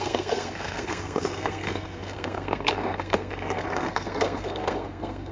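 Snow shovel being pushed through snow across a driveway, with irregular scraping and crunching.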